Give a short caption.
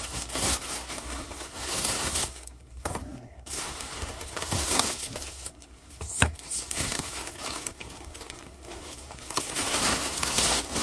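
Crumpled kraft packing paper rustling and crinkling in bursts as it is pulled out of a cardboard shipping box.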